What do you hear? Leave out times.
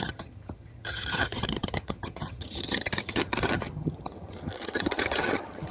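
Hook knife carving out the bowl of a wooden spoon: a long series of short scraping, shaving cuts in the wood, coming in quick runs with brief pauses between them.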